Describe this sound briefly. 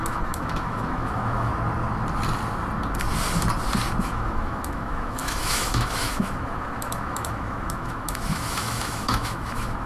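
Handling noises: scattered sharp clicks and a few brief rustling or scraping bursts.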